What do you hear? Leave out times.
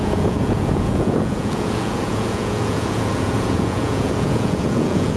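Large car ferry's engines and shipboard machinery running with a steady low drone, mixed with wind rushing on the microphone.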